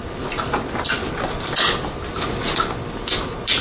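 A person chewing food close to the microphone: a series of short, irregular mouth clicks and smacks.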